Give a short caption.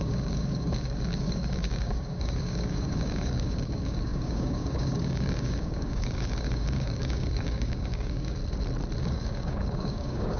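Steady wind and road noise on a moving camera's microphone, heavy and rumbling in the low end, with a thin constant high-pitched whine.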